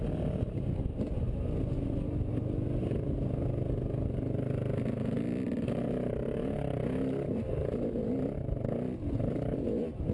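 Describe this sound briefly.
Yamaha YZ250 two-stroke dirt bike engine, heard from the bike itself.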